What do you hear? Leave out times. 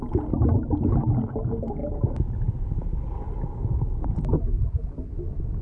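Muffled underwater sound: a low rumble with irregular gurgling and bubbling, typical of a diver's exhaled air escaping from a hookah regulator close to the microphone.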